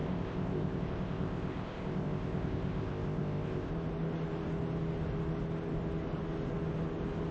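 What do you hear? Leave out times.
Outboard motor of a small aluminium boat running at a steady speed, a constant hum, with wind and water noise over it.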